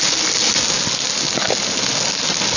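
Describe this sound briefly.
Mustard seeds spluttering in hot coconut oil in an iron kadai: many sharp, separate pops and crackles.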